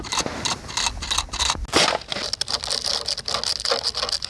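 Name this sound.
ice scraping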